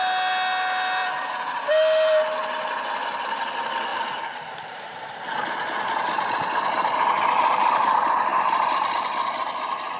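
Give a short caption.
Sound decoder in a model Class 47 diesel locomotive playing its Sulzer V12 engine sound through the model's small speaker, the engine running steadily.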